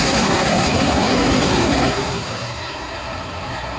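John Deere 4440's six-cylinder diesel, straight-piped with no muffler, just started: running loud for about two seconds, then settling to a steady idle.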